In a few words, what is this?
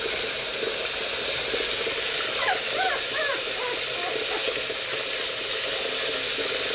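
running water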